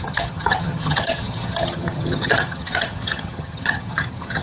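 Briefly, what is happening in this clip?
Pit bull chewing on a lamb bone.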